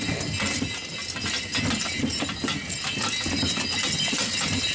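Horse-drawn sleigh travelling over snow: the hoofbeats of a pair of horses over a steady, uneven rumble with scattered clicks.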